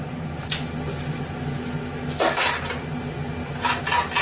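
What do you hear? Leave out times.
Kitchenware being handled.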